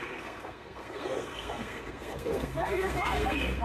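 Indistinct voices of people talking nearby, mostly in the second half, over a faint low rumble.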